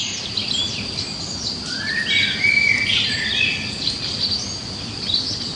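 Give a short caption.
Birds chirping in short repeated calls over a steady high-pitched trill.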